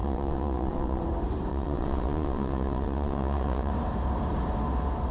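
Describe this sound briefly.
Motorcycle engine running at cruising speed under heavy wind rush on a bike-mounted microphone. The engine's pitch drifts gently up and down with small throttle changes.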